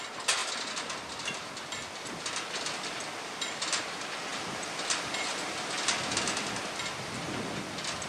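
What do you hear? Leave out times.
Crank-operated mechanical level-crossing barriers rising.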